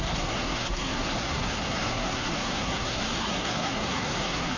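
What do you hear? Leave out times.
Small boat's outboard motor running at a steady speed, with water rushing and wind noise while under way; two louder stretches around a quieter middle.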